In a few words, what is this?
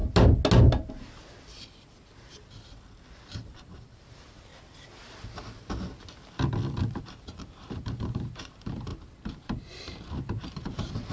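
hammer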